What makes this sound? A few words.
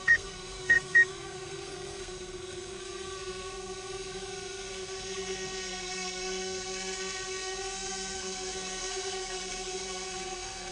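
drone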